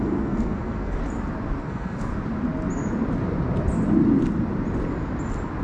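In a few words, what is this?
road traffic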